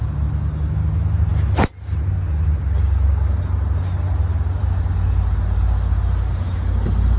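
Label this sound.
golf club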